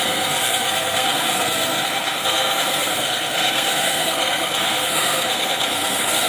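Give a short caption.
Steady hiss of a paint spray gun laying primer onto a steel dump-truck body, over the even running of a machine.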